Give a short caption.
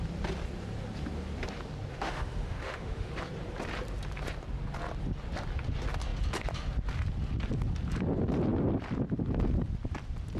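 Footsteps crunching over gravel and dirt, with wind buffeting the microphone in a low rumble.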